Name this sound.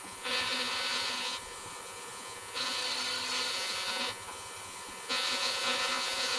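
milling machine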